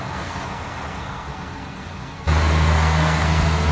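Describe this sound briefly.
Diesel railcars, among them a KiHa 40, idling at a station platform with a steady low engine hum.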